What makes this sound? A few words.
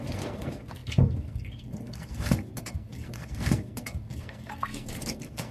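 water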